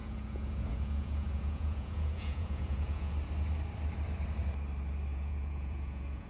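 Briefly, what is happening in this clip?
Heavy earthmoving machine's diesel engine running steadily as a low rumble.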